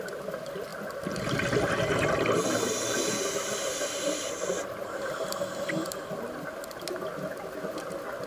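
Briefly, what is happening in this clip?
A scuba diver breathing through a regulator underwater.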